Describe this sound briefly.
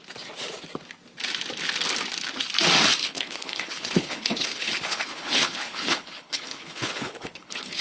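Box packaging crinkling and rustling, with foam and wrapping handled as a car amplifier is pulled out of its box.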